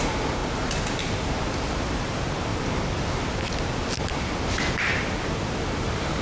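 French bulldog puppy playing with a chew on a tile floor: a few sharp clicks and taps, a couple about half a second in and a quick cluster around three and a half to four and a half seconds in, over faint room hiss.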